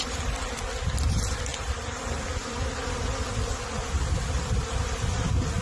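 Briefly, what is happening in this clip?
Honeybees buzzing steadily around a hive entrance on a cleansing flight, over a low rumble.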